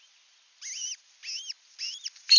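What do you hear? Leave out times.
Osprey calling.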